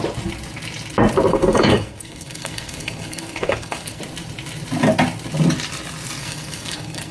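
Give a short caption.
Food frying in oil in a pan, a steady sizzle, with sharp clinks and knocks of a utensil against the pan several times.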